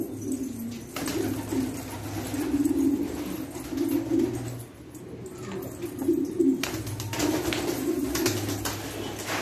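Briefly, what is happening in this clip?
Several domestic pigeons cooing continuously, overlapping low warbling coos, with brief flutters of wings now and then.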